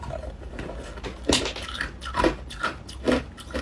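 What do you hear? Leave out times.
Ice being bitten and chewed, close to the microphone: irregular sharp crunches and crackles, a few louder crunches among quicker small ones.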